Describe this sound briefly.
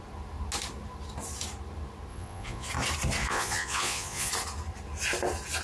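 Origami paper being folded and creased by hand: irregular rustles and crackles of the paper, with sharper snaps where a crease is pressed firm.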